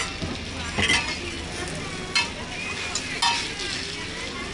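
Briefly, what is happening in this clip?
Thai roti frying on a flat round griddle, sizzling steadily, with several sharp metal clinks of a spatula, fork and small metal bowl against the griddle.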